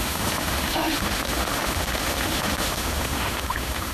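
Clams and mussels simmering in a wok on a portable gas stove: many small crackles and pops over a steady hiss.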